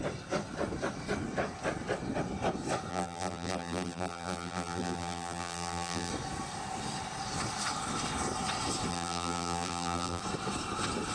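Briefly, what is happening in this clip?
Steam locomotive working a train towards the listener: a regular rhythm of exhaust beats with steam hiss, growing louder as it approaches.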